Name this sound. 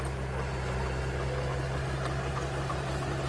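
bulldozer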